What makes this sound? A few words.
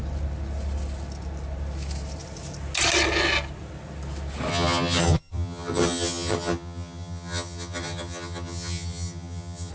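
keychain parts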